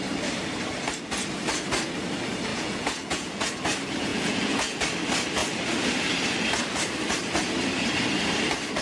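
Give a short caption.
Freight train of railway tank wagons rolling past close by, the wheels clacking over rail joints in irregular clusters of clicks.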